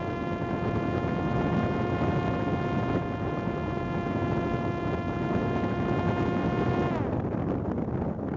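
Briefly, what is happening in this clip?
Parrot Disco fixed-wing drone's electric motor and propeller whining at a steady pitch over rushing wind.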